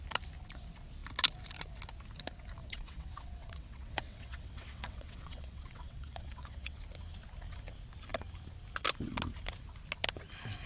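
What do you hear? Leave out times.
A dog chewing and crunching leftover chicken leg bones.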